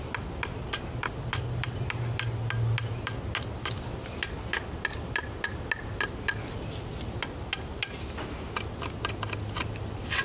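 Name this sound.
knife chopping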